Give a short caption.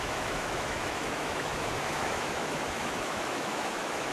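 A fast mountain river rushing over rocky riffles and rapids: a steady, unbroken rush of water.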